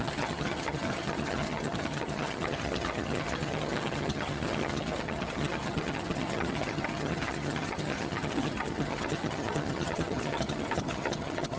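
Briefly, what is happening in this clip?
Several vintage stationary engines, Lister engines among them, running together at a steady speed: a dense, overlapping beat of firing strokes and exhaust.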